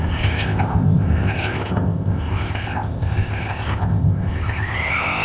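Adventure Force Trail Chaser RC buggy driving on a concrete sidewalk: its small electric motor whirs and the tyres scrape over the pavement. Near the end a whine rises and falls as the car comes close.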